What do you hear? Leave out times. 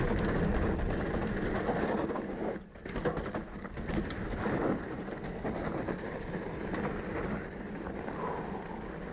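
Wind rushing over the camera microphone during a fast mountain bike descent, with the Specialized Fuse hardtail's tyres rumbling over the dirt trail and scattered clicks and rattles from the bike.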